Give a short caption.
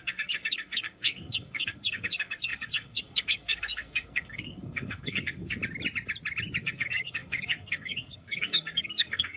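Bulbuls calling in a rapid, continuous chatter of short notes, a bird-lure mix of yellow-vented bulbul with ruby-throated and black-headed bulbuls.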